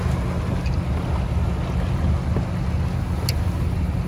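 Wind rumbling on the microphone over open water, steady throughout, with one sharp click about three and a half seconds in.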